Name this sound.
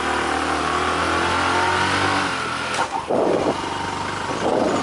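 motorcycle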